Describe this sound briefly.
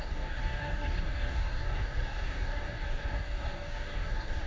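Electric bike motor whining steadily while riding.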